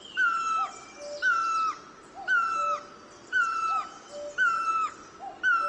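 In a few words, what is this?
bird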